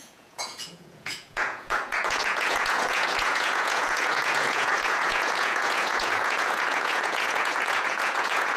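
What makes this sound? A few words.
applause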